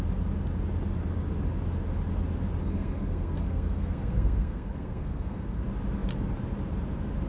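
Steady low rumble of a car on the move: engine and road noise heard from inside the cabin, swelling briefly about four seconds in.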